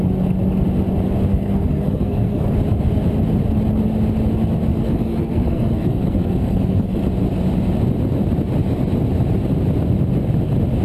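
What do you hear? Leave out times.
Vintage British race car's engine under hard acceleration, recorded onboard in the open cockpit with dense noise under the engine note.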